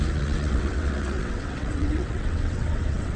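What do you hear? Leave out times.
City street traffic, with cars driving past.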